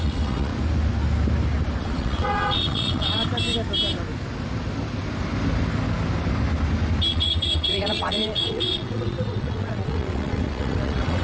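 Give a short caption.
Jammed highway traffic: vehicle engines running with a steady low rumble, while horns sound several bursts of rapid, high-pitched beeps.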